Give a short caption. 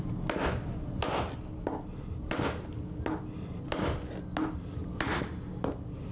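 Small hatchet chopping through a softshell turtle's bony carapace on a wooden block.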